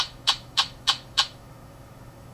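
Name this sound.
camera shutter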